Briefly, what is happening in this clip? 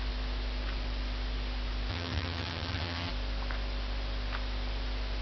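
Steady electrical hum with about a dozen faint, irregularly spaced clicks.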